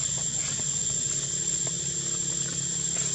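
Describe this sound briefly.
Steady low engine-like drone running throughout.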